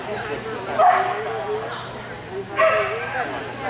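A dog barking in high-pitched yips, twice: about a second in and again near three seconds, with voices in the background.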